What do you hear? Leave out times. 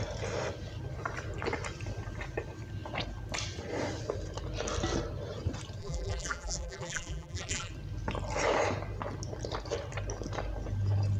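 Close-up eating of chicken curry and rice by hand: wet chewing and mouth smacking in short irregular bouts.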